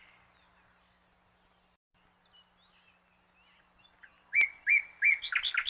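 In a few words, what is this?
bird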